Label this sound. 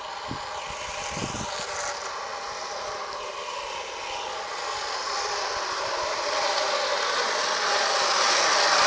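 soapbox cart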